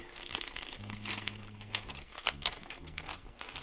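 Clear plastic bag crinkling as it is handled and opened by hand, an irregular run of quick crackles.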